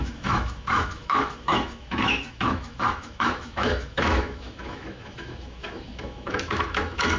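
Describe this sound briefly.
Hand scraping on a rusty steel airgun tube.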